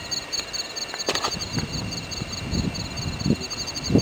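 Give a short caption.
Crickets chirping steadily in a fast, even pulse, with low rumbles and thumps underneath.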